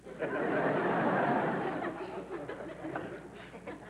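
Audience laughing: the laughter swells about half a second in and dies away over the last couple of seconds.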